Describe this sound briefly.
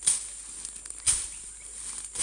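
Machete slashing through dense resam fern and undergrowth.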